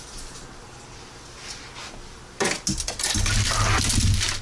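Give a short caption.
Plastic model-kit sprues and their cellophane bags being handled off camera.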